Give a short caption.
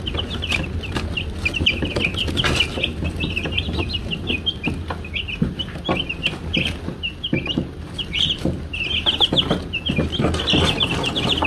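Wyandotte chicks peeping continuously, many short high cheeps overlapping, with scattered sharp taps among them.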